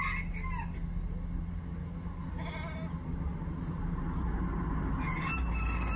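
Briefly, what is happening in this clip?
Rooster crowing.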